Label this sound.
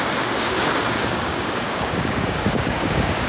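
ocean waves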